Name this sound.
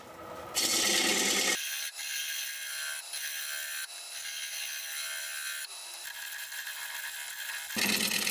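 wood lathe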